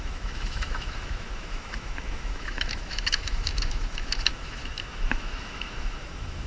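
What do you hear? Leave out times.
Water lapping and splashing, with a hooked fish thrashing at the surface in short sharp splashes now and then, over a low rumble of wind on the microphone.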